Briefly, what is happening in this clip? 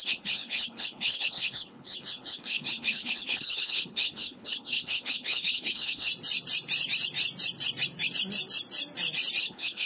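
Javan myna nestling begging with its beak gaping: a fast, continuous run of harsh, high chirping calls, broken only by a few short pauses.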